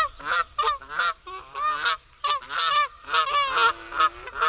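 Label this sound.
birds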